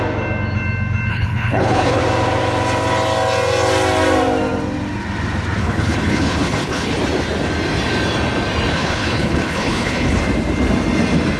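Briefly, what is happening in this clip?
A railroad crossing bell rings rapidly while a CN diesel freight locomotive's air horn sounds the grade-crossing signal, long, long, short, long, over the low rumble of the engine.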